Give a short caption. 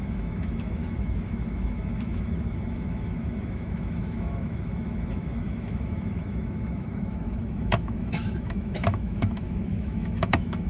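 Cabin noise of a British Airways Airbus A380 taxiing: a steady low rumble from its Rolls-Royce Trent 900 engines at low thrust and the rolling gear, with a faint high whine.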